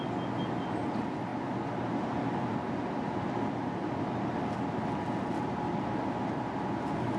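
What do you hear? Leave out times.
Steady rush of fast river current pouring out below a dam, with a faint steady hum in it.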